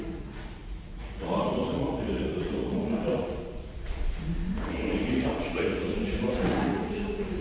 Müggelturm - inside tower ambience, singer
place revisited on an gray autumn Sunday afternoon. A singer performs a few steps below.
(Sony PCM D50, Primo EM172)
Berlin Köpenick